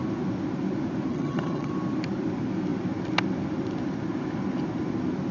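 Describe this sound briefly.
Freight cars rolling slowly past on yard track: a steady low rumble.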